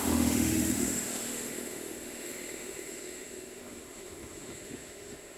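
A distant motor vehicle passing: a low rumble, loudest in the first second and fading away over the next two, leaving faint outdoor background.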